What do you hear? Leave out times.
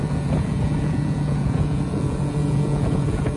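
Yamaha 200 outboard motor running steadily at cruising speed, with wind and rushing water over the hull.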